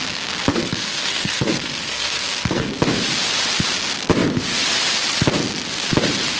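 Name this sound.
fireworks cake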